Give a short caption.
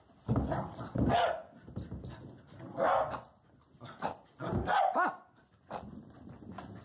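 Dogs barking during rough play.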